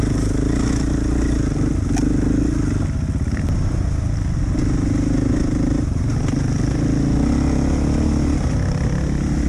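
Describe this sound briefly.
Enduro motorcycle engine running on a trail ride, heard from the rider's own bike.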